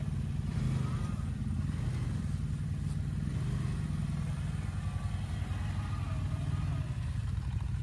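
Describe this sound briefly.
CFMoto ZForce side-by-side's engine running steadily at low revs as the machine crawls over rough, washed-out dirt.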